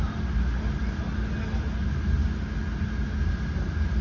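Regional train running along the line, heard from inside the carriage: a steady low rumble with a faint, even high whine above it.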